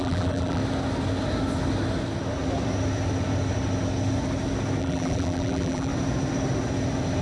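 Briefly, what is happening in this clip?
Industrial automatic rug-cleaning machines running.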